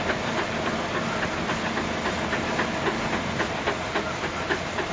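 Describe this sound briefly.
Welsh corgi panting softly with its mouth open, over a low steady hum.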